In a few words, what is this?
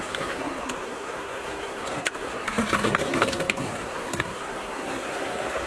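pouring water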